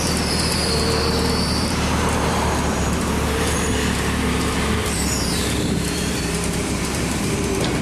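Komatsu forklift engine running steadily while the raised platform holds its riders high on the mast. A faint high whine glides down in pitch near the start and again about four and a half seconds in.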